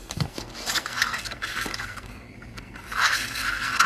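A strip of cardstock rustling and scraping as it is handled and slid into a handheld paper punch, in two stretches: about a second in, and louder again about three seconds in.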